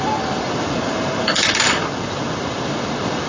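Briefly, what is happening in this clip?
A few short clicks and clinks of coloured pencils being handled and set down on a table.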